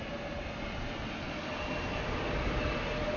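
Tourist road train (a small tractor unit pulling open passenger carriages) driving up and approaching close, its motor running with a faint steady whine over road noise.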